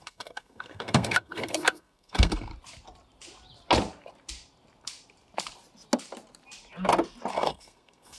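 Handling noises around a BMW M5 E60: a string of separate clunks and knocks from its door and trunk lid, the heaviest a deep thud about two and a half seconds in. Near the end come rustling sounds of rummaging among things in the trunk.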